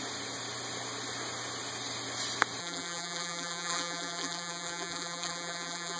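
Steady room tone: an even hiss with a low hum underneath, broken once by a single sharp click a little under two and a half seconds in.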